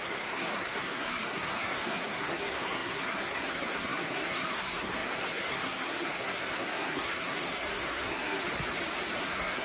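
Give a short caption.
Fast, shallow stream rushing over rocks, a steady even rush of water.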